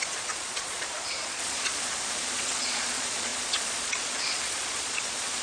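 Scattered small, sharp clicks and crackles of crispy fried batter handled by fingers over a porcelain bowl. Under them runs a steady high hiss of forest background, with a few short high chirps.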